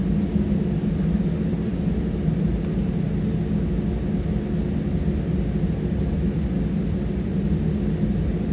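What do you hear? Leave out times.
Steady low drone of an Airbus A320's engines and airflow heard inside the passenger cabin while the airliner taxis at low power.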